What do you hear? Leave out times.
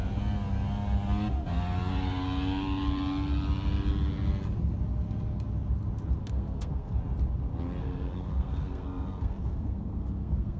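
Vehicle noise inside a moving pickup truck cab: a steady, heavy low engine and road rumble.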